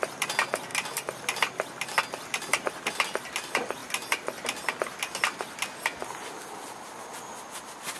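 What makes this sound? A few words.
lantern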